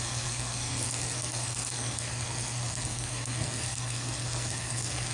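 Crepe batter sizzling faintly in an oiled crepe pan, with a few light ticks in the middle as a silicone spatula works under the pancake's edge. A steady low hum runs underneath.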